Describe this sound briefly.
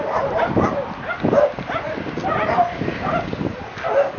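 Dogs barking, yipping and whining in a continuous stream of short calls.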